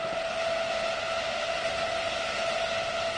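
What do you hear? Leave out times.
Class 319 electric multiple unit running at speed: the traction motors whine at a steady pitch.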